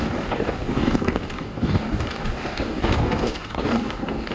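Mountain bike riding over a rough dirt trail: tyre rumble with a constant scatter of knocks and rattles from the bike going over bumps.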